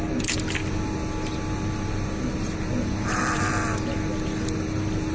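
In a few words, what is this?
animal call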